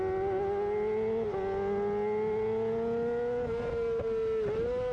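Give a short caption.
Yamaha YZF-R6's inline-four engine at high revs through a LeoVince full-system exhaust, its pitch sweeping down and up as the bike is ridden hard. Several brief breaks in the note, where quickshifted gear changes go through.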